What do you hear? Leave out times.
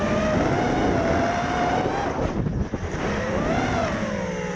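FPV quadcopter's brushless motors and propellers whining in flight, heard from the onboard camera, the pitch sweeping up and down with the throttle.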